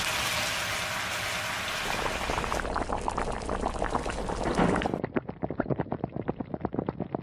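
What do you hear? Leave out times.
A cleaver chops through a potato on a cutting board, a handful of sharp knocks.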